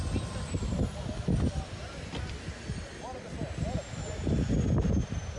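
Airliner jet engines winding down: a faint high whine slowly falling in pitch, under wind buffeting the microphone and scattered voices of people on the apron.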